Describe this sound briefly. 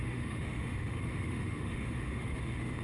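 Steady cabin noise of a Mercedes-Benz car cruising on the highway: an even low engine and drivetrain hum under tyre and wind noise.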